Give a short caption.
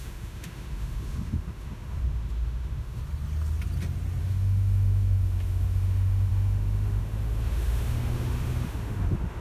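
Low rumble of a car's engine and tyres heard from inside the cabin as it drives slowly.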